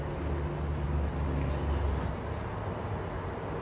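A steady low hum under faint background noise.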